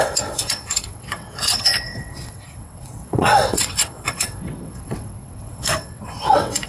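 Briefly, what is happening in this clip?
Irregular metallic clicks and clinks of a ring spanner working on the camshaft sprocket bolts of a Rover K-series engine as the cams are turned by hand with the timing belt off.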